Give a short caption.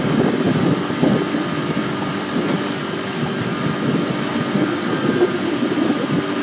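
A boat engine running steadily with a constant hum.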